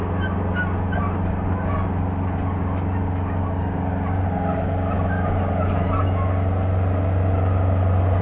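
Engine of a house cat crawler mover running steadily under load as it walks a modular home section up a driveway, growing a little louder in the last few seconds.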